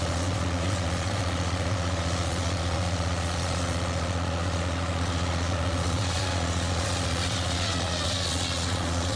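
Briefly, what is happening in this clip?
Hood 24000 slasher loader's diesel engine running steadily under hydraulic load as it swings and slashes aspen logs, a constant low drone with a faint steady whine above it. A few brief noisier stretches of wood handling break in.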